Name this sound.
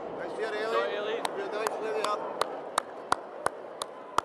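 curling stone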